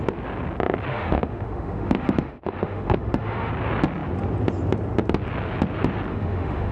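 Aerial fireworks display: many sharp bangs from bursting shells, irregular and overlapping, over a continuous crackle, with a brief break about two and a half seconds in.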